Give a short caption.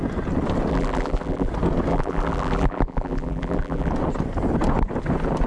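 Downhill mountain bike ridden down a dry dirt trail: wind rumbling on the microphone over the rolling tyres, with frequent short clatters and knocks from the bike over the rough ground.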